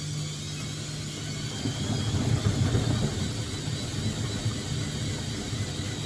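Bosch WFF1401 front-loading washing machine on its spin, the drum and brushed motor running with a steady hum that grows louder and rougher about two seconds in before settling. The motor brushes are still a little bit loud.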